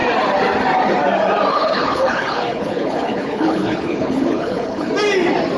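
Spectator chatter in a large hall, many voices talking over one another. One higher voice calls out above the rest near the end.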